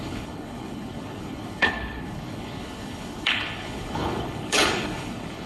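Snooker balls clicking during a shot: three sharp knocks, about a second and a half apart, the first with a short ring and the last softer and more drawn out.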